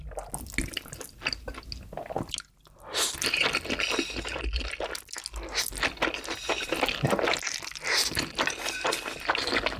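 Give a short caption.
Close-miked eating: jjapaghetti black bean sauce noodles being slurped up and chewed, a dense run of wet clicks and sucking noises with brief pauses between mouthfuls.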